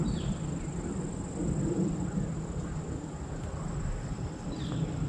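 Footsteps of a person walking on a dry grass and dirt trail, an uneven crunching that swells with each step.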